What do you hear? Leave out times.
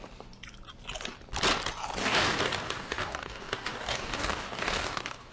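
Loud, close-up crunching and chewing of crunchy chips, bite after bite, with short lulls between mouthfuls.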